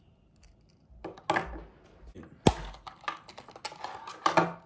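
Clear plastic toy packaging being handled and opened: irregular clicks and crinkles of rigid plastic, with one sharp click about two and a half seconds in.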